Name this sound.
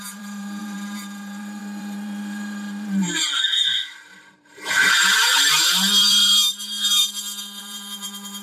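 CNC spindle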